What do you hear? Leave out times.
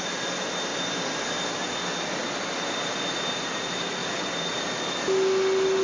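Hwacheon T-REX 210 CNC lathe hard-turning a hardened HRC62 steel shaft on a light super-finishing pass: steady spindle and cutting noise with high, steady whining tones.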